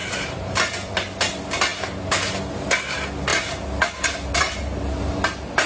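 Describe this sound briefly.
Kottu roti being chopped on a flat iron griddle with a pair of metal blades.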